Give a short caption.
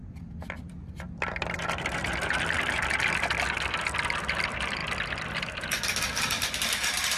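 Dozens of marbles rolling down a wooden slope, clicking against small wooden blocks and each other and collecting in a plastic tub.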